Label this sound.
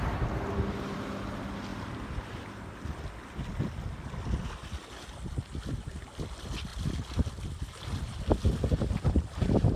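wind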